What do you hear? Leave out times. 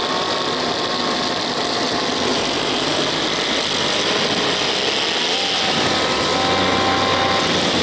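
Electric motors of a 3D-printed RC tracked snow machine and its snowblower attachment whining as it throws snow, the pitch wavering with load.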